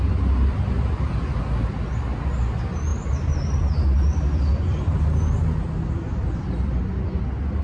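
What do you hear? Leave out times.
Small birds chirping in several short, falling phrases, over a steady low rumble.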